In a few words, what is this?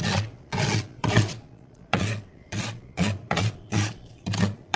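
spoon scraping frost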